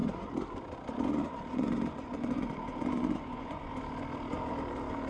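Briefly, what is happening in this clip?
Two-stroke enduro dirt bike engine being ridden.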